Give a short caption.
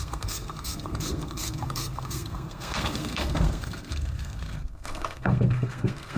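Close, rapid crackling and rustling from baguettes baking on parchment paper in an oven.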